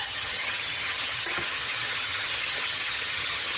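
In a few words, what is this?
frying food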